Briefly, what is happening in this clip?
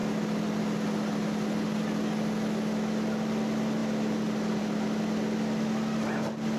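Tractor-driven rice mill (huller and double-jet polisher) running with a steady mechanical drone.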